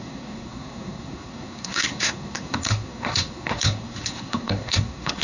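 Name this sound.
slime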